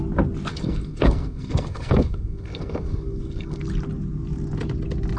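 Steady low mechanical hum aboard a small fishing boat, with a few sharp knocks of gear against the boat, the loudest a little over one and a half seconds in.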